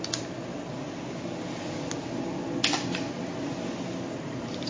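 Small sharp plastic clicks from a micropipette and sample vials being handled on a lab bench, three in all, the loudest about halfway through, over a faint steady room hum.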